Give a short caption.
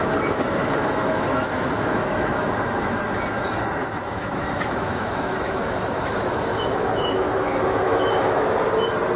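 Metra commuter train's bilevel gallery cars rolling past with a steady rumble of wheels on rail.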